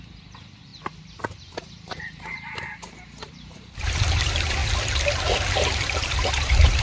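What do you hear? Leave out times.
Chickens clucking faintly among scattered light clicks.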